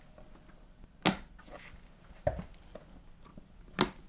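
80 amp breakers on SimpliPhi 48-volt batteries being switched on one after another: three sharp clicks about a second and a quarter apart.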